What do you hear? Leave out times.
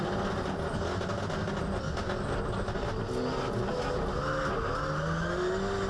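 Ford Sierra Cosworth rally car's turbocharged four-cylinder engine at racing speed, its revs climbing and dropping again and again through the gears.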